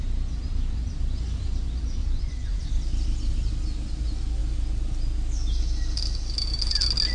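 Outdoor riverbank ambience: a steady low rumble of wind on the microphone, with faint short bird chirps. Near the end a high, steady buzzing whir with fast ticking comes in.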